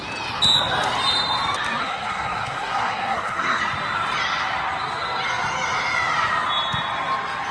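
Indoor volleyball game in a large, echoing hall: a constant mix of player and spectator voices, with dull thuds of the ball being played and short high-pitched squeaks. A sharp, loud burst just under a second in stands out above the rest.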